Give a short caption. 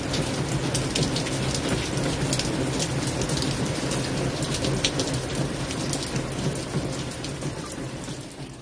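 Steady rain falling on wet brick pavement, with many sharp individual drop splashes.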